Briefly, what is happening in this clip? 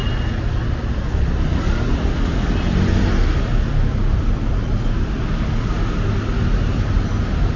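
Street traffic: cars driving by, heard as a steady, mostly low-pitched noise with no sharp sounds.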